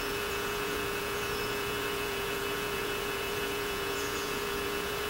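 Steady electrical hum with hiss, and a few faint, short, high chirps falling in pitch from a bird.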